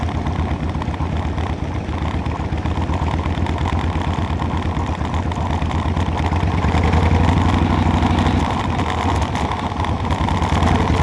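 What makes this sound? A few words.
motorcycle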